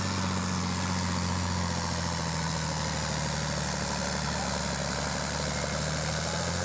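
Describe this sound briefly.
John Deere farm tractor's diesel engine running under full load while pulling a weight-transfer sled. It runs steadily.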